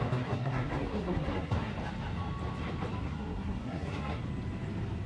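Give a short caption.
Train rolling past close by, a steady low rumble with the wheels clicking over rail joints.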